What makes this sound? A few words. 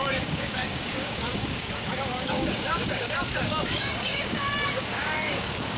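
shouting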